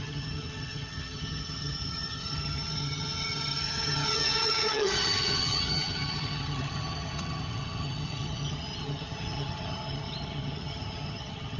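Twin 70 mm electric ducted fans of an FMS A-10 radio-controlled jet whining overhead. About halfway through, the model makes a close pass: the whine swells, peaks and drops in pitch as it goes by, then settles into a steady, fainter whine as it flies off.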